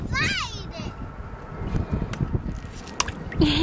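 A small child's high voice gliding up and down briefly about half a second in, and a voice again near the end, over a ragged low rumble of wind on the microphone. There are a couple of sharp clicks in between.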